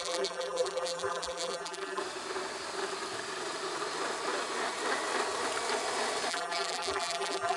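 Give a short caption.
RC4WD Trail Finder 2 scale crawler's electric motor and gearbox whining steadily as it crawls over loose dirt and rocks, with tyres crunching on gravel.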